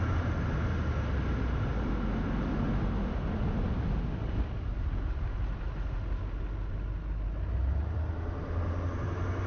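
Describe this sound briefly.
Vehicle driving on a paved road.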